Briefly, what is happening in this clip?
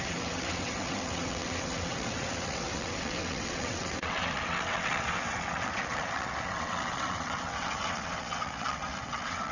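John Deere combine harvesting corn: its engine and threshing machinery run steadily as the corn head takes in the standing stalks.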